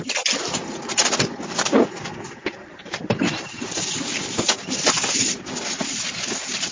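Irregular light clicks, taps and scraping from hand work on wooden chair parts, with one sharper knock a little over one and a half seconds in.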